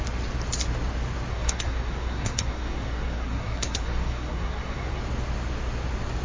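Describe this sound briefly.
Computer mouse clicking about a dozen times at uneven intervals, short sharp clicks as the zoom button is pressed, over a faint steady low hum.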